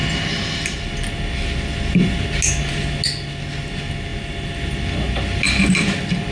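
Steel jewellery pliers and small silver jump rings clicking as the rings are bent closed: three sharp metallic ticks between two and three seconds in, then a looser run of small clicks near the end.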